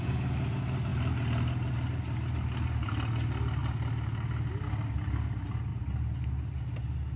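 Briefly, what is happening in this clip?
Loaded dump truck's diesel engine running with a low, pulsing rumble as the truck drives slowly across a dirt site.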